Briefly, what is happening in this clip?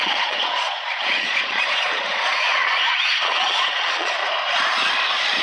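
Traxxas Slash RC short-course truck driving on a dirt track, a steady noisy running sound that swells and eases as it goes.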